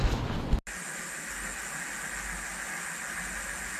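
Rough street and wind noise on a bike-mounted camera's microphone cuts off abruptly less than a second in, followed by a steady, even hiss.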